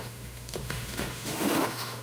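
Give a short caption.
Handling noise of a sheet of craft foam being lifted and slid against a wooden board: a few soft rubbing, scraping noises with light clicks.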